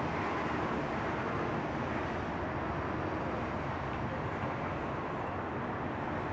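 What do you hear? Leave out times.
Steady background traffic noise.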